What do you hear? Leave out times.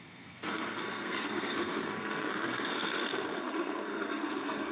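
Soundtrack of a news video about a capsized cargo ship, played on a computer: a single click.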